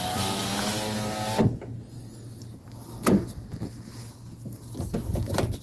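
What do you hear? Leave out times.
2014 Toyota Sienna sliding-door power window motor running the newly replaced glass up and down, four separate runs of a steady whine, each stopping cleanly.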